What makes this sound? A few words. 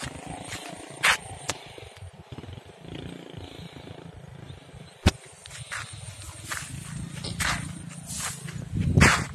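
footsteps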